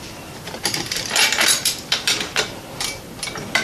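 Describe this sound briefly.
Irregular metallic clicks and clinks of a hand tool working the handlebar stem bolt of a small steel bike, coming in short clusters with gaps between.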